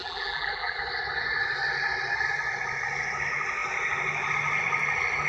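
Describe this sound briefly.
Model diesel switcher locomotive running across a truss bridge on a layout, giving a steady mechanical whir with slowly shifting pitch.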